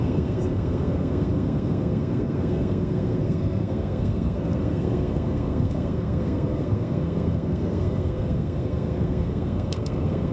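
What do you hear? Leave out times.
Airbus A319 twin jet engines heard from inside the cabin.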